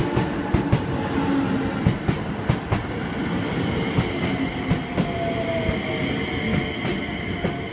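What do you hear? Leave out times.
Keio 5000 series electric train rolling slowly through a level crossing, its wheels clacking over rail joints, while the motors give a whine that falls in pitch as it brakes into the station. A level crossing warning bell rings steadily alongside.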